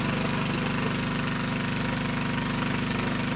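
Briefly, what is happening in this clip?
A small engine runs steadily at constant speed, most likely the motor pump forcing drilling water through the hose into the hand-turned borehole drill pipe. A few faint clinks sound over the hum.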